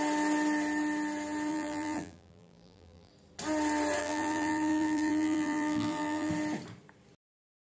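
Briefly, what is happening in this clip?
Hot air rework gun blowing in two bursts.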